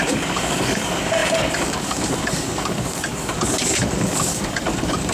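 Heavy rain on a stopped vehicle's roof and windshield: a steady hiss with scattered drop impacts, and a louder burst near the end.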